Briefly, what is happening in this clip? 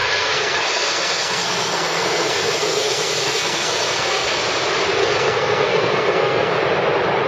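McDonnell Douglas MD-11's three jet engines at approach power as the airliner flies low overhead on final approach.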